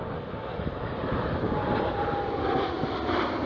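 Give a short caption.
Jet engines of Blue Angels F/A-18 Super Hornets flying past.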